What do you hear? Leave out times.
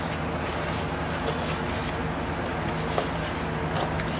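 Steady whoosh and hum of electric fans running, with a few light rustles and taps as a vinyl record in its paper inner sleeve is handled against its cardboard album jacket.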